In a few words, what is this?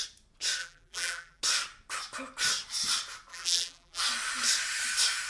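voice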